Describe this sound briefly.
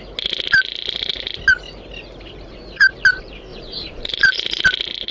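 Ruddy-breasted crake calling over and over.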